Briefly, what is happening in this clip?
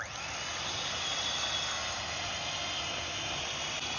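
A few light knocks.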